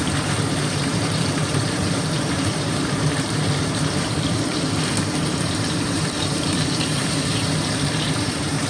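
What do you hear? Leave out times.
Pieces of hairtail fish frying in hot oil with ginger slices: a steady sizzle, with a few sharp pops of spattering oil.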